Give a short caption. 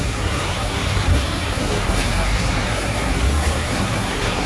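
A car's engine running with a steady low rumble.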